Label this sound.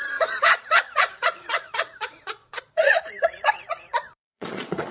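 laughter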